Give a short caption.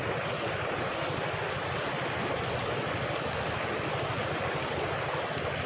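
Steady rush of flowing stream water with a constant high-pitched insect drone over it.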